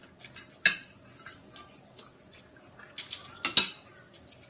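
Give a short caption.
Fork and fingers clicking and scraping on a plate while picking through seafood: a string of light clicks.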